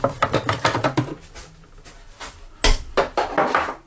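Hard plastic parts of an Eheim Pro3 2080 canister filter clicking and knocking as the pre-filter tray is handled and lifted out, with a quick run of light clicks in the first second or so and a louder burst of clicks near the end.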